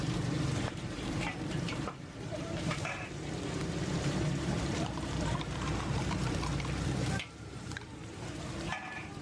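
Food sizzling and frying in a large steel wok while a metal spatula stirs and scrapes across the pan, with short knocks now and then. A strong low steady hum runs underneath and drops away sharply about seven seconds in.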